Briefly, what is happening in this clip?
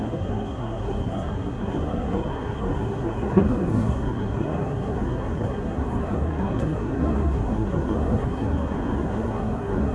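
Inside a Singapore MRT train carriage as it pulls away from the station and runs along an elevated track: steady rumble of wheels and running gear with a low hum.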